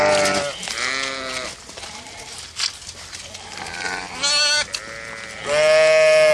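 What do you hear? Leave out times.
Sheep bleating again and again, about half a dozen separate calls with a quavering tone, some pitched higher than others.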